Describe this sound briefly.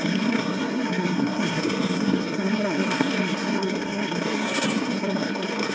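Wood lathe motor running steadily while a hand-held turning tool cuts a spinning block of western red cedar: a constant motor hum under the hiss of the cut.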